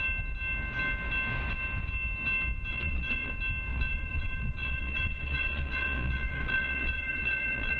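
Railroad grade-crossing warning bell ringing steadily as the signals activate for an approaching train. Near the end a train horn sounds for about a second.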